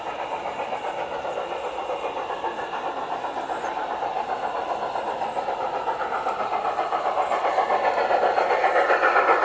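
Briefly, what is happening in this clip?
Garden railway model train of flatcars rolling close past.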